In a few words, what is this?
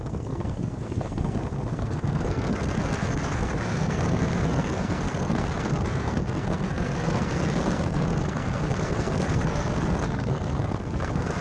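wind noise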